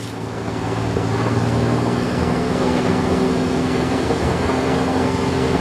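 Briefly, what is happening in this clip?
Kawasaki Mule Pro FXT side-by-side's three-cylinder engine running as it drives along a dirt trail.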